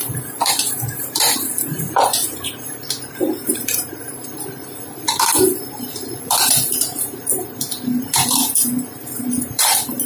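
Boiled potato being mashed and squeezed by hand in a plastic bowl, with the bangles on the working wrist clinking in short, irregular jingles about once a second.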